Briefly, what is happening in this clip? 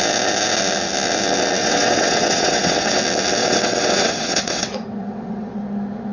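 Arc welding: a steady, loud crackling hiss as a weld bead is run around a wheel bearing race inside a steel truck hub.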